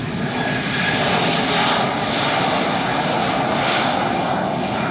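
F-16 Fighting Falcon jet engine running loud and steady, a continuous rushing roar with a faint whine over it.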